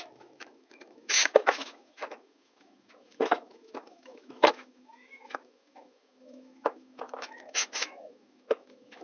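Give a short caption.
Scattered knocks and clicks of parts and tools being handled on a wooden workbench.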